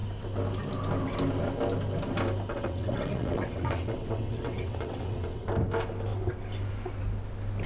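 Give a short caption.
Kitchen mixer tap running a thin trickle of water into a stainless steel sink, with a few sharp clicks and knocks from the tap handle and sink.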